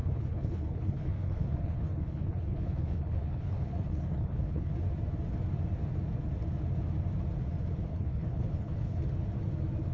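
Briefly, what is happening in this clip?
Semi-truck's diesel engine and tyres running at a steady highway cruise, heard from inside the cab as a loud, unchanging low drone.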